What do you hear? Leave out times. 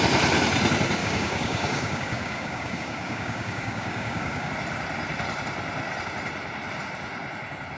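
A diesel-electric locomotive and its train of passenger carriages pass close by at speed.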